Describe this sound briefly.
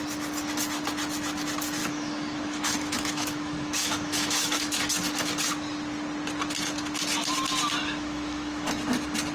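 Scraping and rubbing at an air cooler's plastic grille and dirty honeycomb cooling pad, in four bursts of rapid rasping strokes, over a steady low hum.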